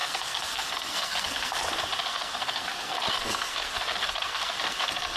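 Steady static hiss from a radio-telemetry receiver's speaker, tuned to a turtle's transmitter while listening for its pulse.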